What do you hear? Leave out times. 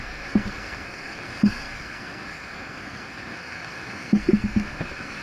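Steady rush of whitewater pouring over a river standing wave, with scattered soft knocks.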